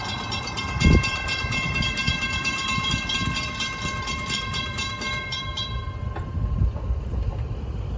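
A railroad crossing warning bell rings in quick, even strikes while the crossing gates lower, then cuts off suddenly about five and a half seconds in once the gates are down. A low rumble runs underneath and grows toward the end, with a short thump early on.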